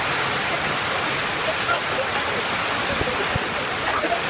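Heavy rain pouring steadily onto a paved surface, an even, unbroken hiss.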